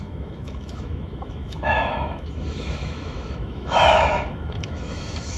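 A man breathing out heavily twice, about two seconds apart, each followed by a quieter breath in.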